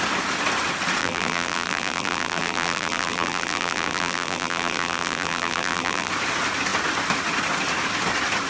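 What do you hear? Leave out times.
Hail falling with rain in a thunderstorm, pelting a grass lawn: a steady, dense hiss of countless small impacts that holds unchanged throughout.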